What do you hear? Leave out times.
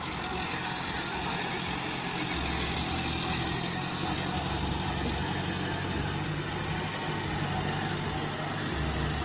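Mahindra Arjun Novo tractor's diesel engine running steadily under load while it drives a rotary tiller through the soil.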